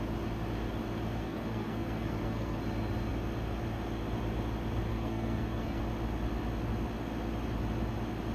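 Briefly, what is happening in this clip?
Vacuum pump running steadily, drawing a vacuum through the investment flask on the vacuum casting table as molten aluminum is poured into it. It makes a constant drone with a low hum.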